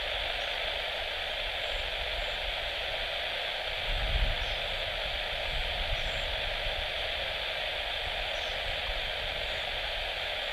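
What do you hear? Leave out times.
Steady hiss of static from an airband radio receiver between air traffic control transmissions, with a few low rumbles underneath.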